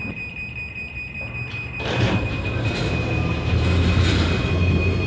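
Genie garage door opener starting about one and a half seconds in and running steadily as it drives the door closed, the door rolling down its tracks. A steady high warning tone from the MyQ closing alarm sounds throughout.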